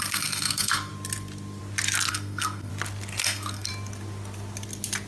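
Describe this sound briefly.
Raw eggs cracked open over a ceramic bowl.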